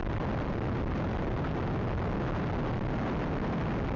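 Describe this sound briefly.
Wind roaring on the microphone while riding a bike, so loud that the recording is overloaded.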